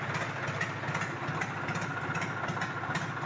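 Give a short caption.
Freshly rebuilt Swaraj 855 tractor's three-cylinder diesel engine idling steadily.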